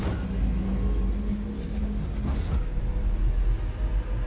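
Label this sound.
rumble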